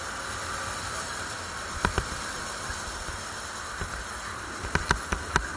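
Onboard sound of a CRG 270 cc four-stroke rental kart at speed: a steady rushing hiss of wind with the kart's engine muffled beneath it. Sharp knocks come twice just after two seconds in, once near four seconds, and four in quick succession around five seconds in.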